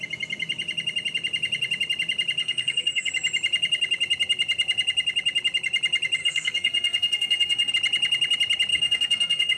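Domestic canary singing a long rolling trill: one note repeated very fast and evenly, about fifteen times a second, held without a break, with a couple of brief high sliding notes over it.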